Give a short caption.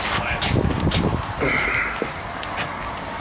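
Garden wood fire with a burning magnesium plate in it, crackling with scattered sharp pops.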